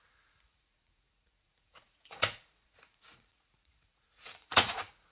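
A few faint clicks and rubs of handling on an opened hi-fi receiver's metal chassis, then one sharper knock near the end.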